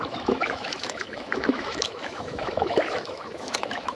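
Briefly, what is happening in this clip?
Kayak being paddled: the paddle blades splashing and dripping in the water with each stroke.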